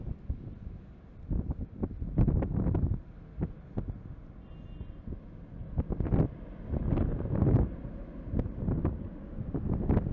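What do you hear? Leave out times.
Twin-engine Boeing 777 airliner passing low on landing approach.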